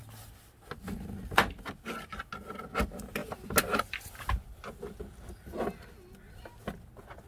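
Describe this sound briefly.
Plastic clicks, snaps and scraping as a tailgate's upper interior trim panel is pried off its retaining clips with a plastic trim pry tool, over a low rumble.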